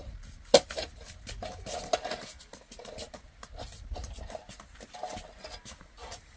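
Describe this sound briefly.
Long-handled steel shovel digging into dry, stony earth: the blade strikes and scrapes against rocks in a run of sharp knocks.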